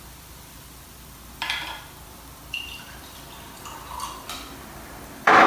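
Glass jars and a drinking glass handled on a kitchen counter: a few faint knocks and a brief clink, then one sharp, loud knock of glass set down near the end.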